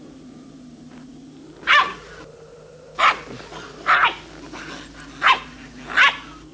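Puppy barking: about six short, sharp barks spread over four seconds, one of them a quick double.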